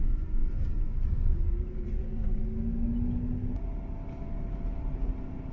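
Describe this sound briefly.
A moving bus's engine and road rumble heard from inside the passenger cabin.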